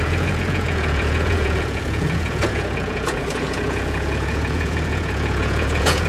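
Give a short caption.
Massey Ferguson 3085 tractor's diesel engine running, its note rising and falling several times as the tractor moves off under load with the folded rotary tedder.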